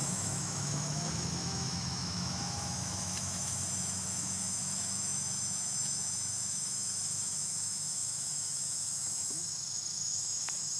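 Steady high-pitched drone of an insect chorus, with a low hum underneath that fades out about halfway through and a few faint clicks.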